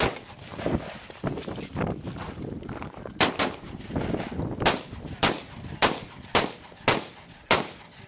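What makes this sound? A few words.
rifle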